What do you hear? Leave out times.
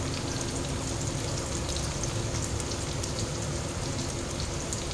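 Garlic and tomato tadka frying in hot oil in a pan: a steady sizzle with scattered small crackles.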